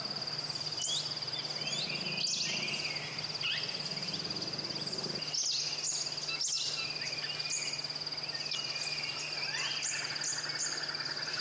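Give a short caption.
Greenish warbler giving short, sharp, high-pitched notes at irregular intervals.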